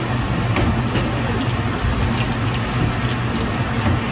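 Steady low rumbling hum of a large gymnastics gym's background noise, with a few faint knocks, the sharpest about a second in.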